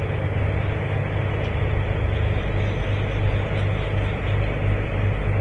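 John Deere tractor engine and grain-cart auger running steadily under load, heard inside the tractor cab while wheat is augered out into a grain trailer; a low, even hum with a slight pulse.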